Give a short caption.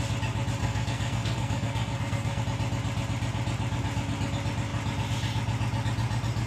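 Royal Enfield Bullet's single-cylinder engine idling steadily, with an even, rapid low beat.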